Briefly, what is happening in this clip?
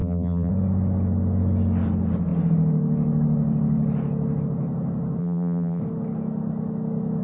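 A 2023 Toyota Sequoia TRD Pro's twin-turbo V6 hybrid powertrain crawls at walking pace over an off-road course.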